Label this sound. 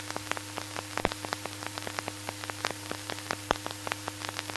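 transfer noise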